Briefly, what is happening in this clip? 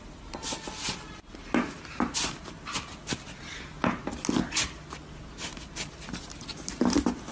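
Irregular crisp crackles and clicks as fingers press into and crush a soft, crunchy green foam packed in a cup.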